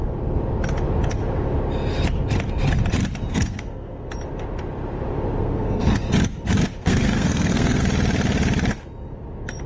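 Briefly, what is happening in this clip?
An engine running steadily.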